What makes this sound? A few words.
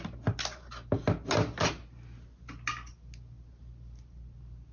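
makeup items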